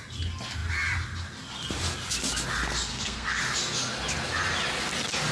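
Five or six short, harsh animal calls, about a second apart, over scattered clicks and rustling close to the microphone.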